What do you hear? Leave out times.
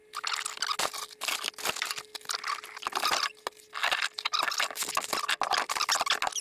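Hands rummaging through a storage container: a fast, irregular run of scraping, rattling and clattering of loose items, over a faint steady hum.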